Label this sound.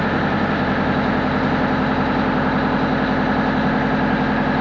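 tractor engine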